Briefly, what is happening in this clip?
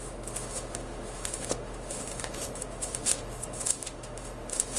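Thin Bible pages being leafed through by hand: a run of short, irregular rustles and flicks of paper.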